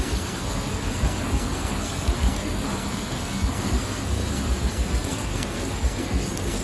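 Steady rain falling and splashing on a wet wooden deck and pavement, with an uneven low rumble underneath.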